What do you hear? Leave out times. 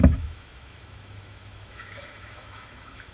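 A kayak being paddled, with a steady low rumble of water and air around the hull.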